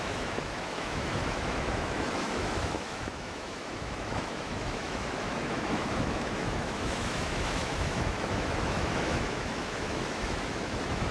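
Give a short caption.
Heavy surf breaking and washing over a rocky shore under a strong wind that buffets the microphone; the noise swells and eases with the waves.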